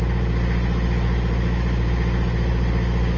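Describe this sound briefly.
Diesel engine of a MEC 60-J boom lift running steadily.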